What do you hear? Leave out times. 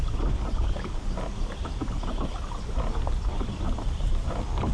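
Wind buffeting the microphone as a steady low rumble, with small water splashes and knocks against a kayak's hull coming irregularly throughout.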